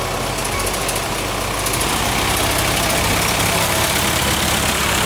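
A motor vehicle on the road, its engine and tyre noise growing louder over the second half.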